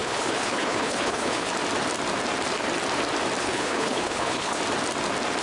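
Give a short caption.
A steady, even hiss like heavy rain, unchanging throughout.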